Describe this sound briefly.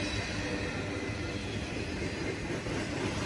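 Intermodal freight train cars loaded with trailers and containers rolling past.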